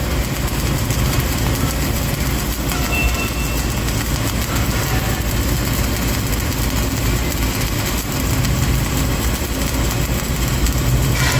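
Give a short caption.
Flux-cored arc welding on steel plate, a vertical-up (3G) weld.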